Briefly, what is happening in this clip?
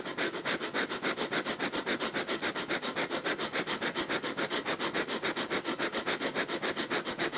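Breath of fire, the Kundalini yoga fire breathing.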